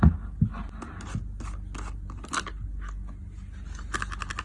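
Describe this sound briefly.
A Nutella jar being handled and opened: the plastic lid and jar click and knock, and a gold foil seal is scratched, crinkled and peeled off with scraping and tearing noises.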